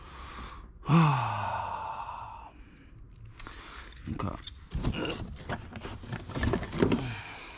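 A man's long groaning sigh about a second in, falling in pitch. It is followed by a string of clicks and knocks as hard plastic trailer parts are handled and pulled free, with a couple of short grunts.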